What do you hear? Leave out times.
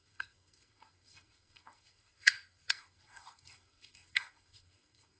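Spoon stirring raw chicken mince with chopped onion and spices in a bowl: quiet, irregular squelches with several sharp clicks of the spoon against the bowl.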